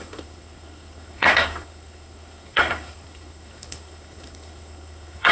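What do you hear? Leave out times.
Glass yogurt jars with plastic screw lids being handled and set down on a stone countertop: a dozen or so irregular clinks and knocks as the lids are screwed shut and the jars moved about.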